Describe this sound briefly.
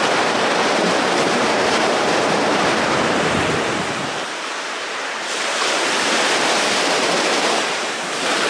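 Small surf breaking and washing up a sandy beach, a steady rush of water that swells and eases with each wave.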